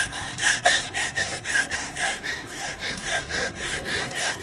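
A girl gasping in quick, voiced breaths, about three a second without a break, like someone hyperventilating.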